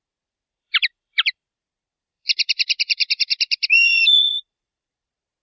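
Common linnet singing: two short sweeping notes, then a rapid trill of about ten notes a second, ending in a longer drawn-out note.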